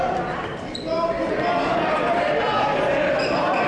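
Spectators' voices echoing in a large gymnasium, an indistinct chatter of several people talking.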